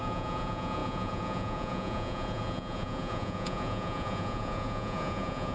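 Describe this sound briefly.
Bell 206 JetRanger's Allison 250 turboshaft engine and rotor running steadily, heard from inside the cabin: a constant turbine whine made of several steady tones over a low rumble.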